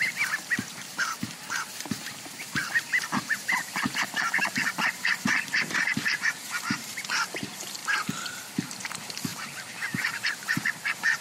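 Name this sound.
duck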